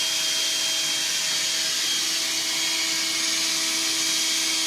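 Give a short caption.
Stick vacuum cleaner running steadily: a constant rushing hiss with a steady motor hum and whine.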